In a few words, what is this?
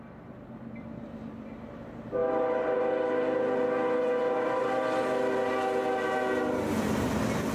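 freight train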